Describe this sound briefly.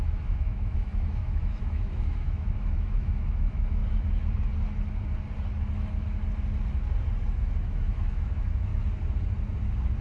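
Deep, steady rumble of a large container ship's engines passing close by.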